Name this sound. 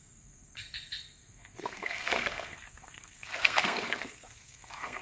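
wading footsteps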